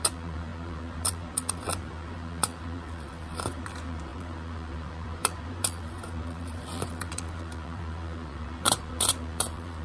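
Low-voltage carbon arc snapping and crackling in sharp, irregular pops as a carbon electrode touches and melts a steel wire coil, the loudest cluster of pops about eight and a half seconds in. A steady low hum runs underneath.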